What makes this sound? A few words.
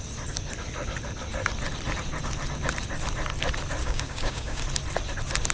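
dog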